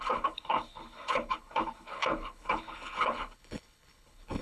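A cut-out section of rusty sheet steel from a VW Beetle's inner rear quarter being pulled and worked loose by hand, giving a run of sharp metallic clicks and knocks, about three a second, that stop about three seconds in.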